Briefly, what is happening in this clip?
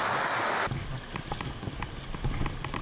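Shallow creek water rushing steadily over a riffle.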